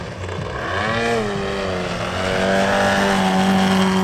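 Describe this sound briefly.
Engine of a large-scale radio-controlled aerobatic plane.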